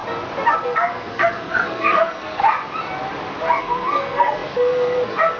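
Rescue dogs in kennels barking and yipping in quick succession, about two calls a second, with one drawn-out whine a little past the middle.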